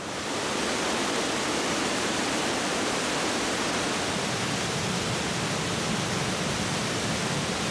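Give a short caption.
Rushing water of waterfalls and a mountain river.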